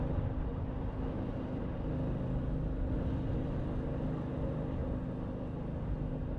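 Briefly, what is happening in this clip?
Motorcycle engine running steadily under way, with low wind rumble on the microphone.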